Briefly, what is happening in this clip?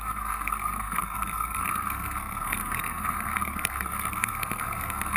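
ATV (four-wheeler) engine running steadily under way along a dirt trail, heard from on board the machine, with a constant drone and rumble.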